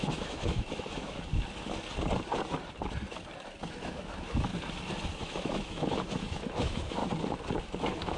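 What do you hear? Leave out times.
Mountain bike riding fast down a rough trail: frequent irregular knocks and rattles as the bike hits bumps, over a steady rushing noise.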